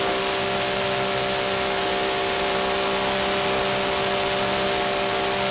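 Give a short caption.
Blade 300X electric RC helicopter's brushless motor and rotor heard close up from a camera mounted on the airframe.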